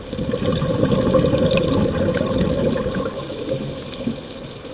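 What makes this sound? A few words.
scuba regulator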